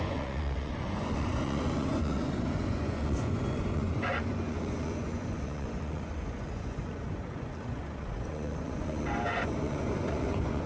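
Ford Endeavour 3.2 diesel SUV's engine running hard under load as the stuck vehicle tries to drive out of soft dune sand, its wheels spinning and throwing sand.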